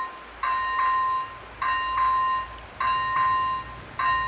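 Level-crossing warning bells of an AŽD 97 crossing ringing in a repeating double stroke about every 1.2 seconds, each stroke ringing on, the warning that the barriers are down and a train is due. A low rumble rises underneath from about half a second in.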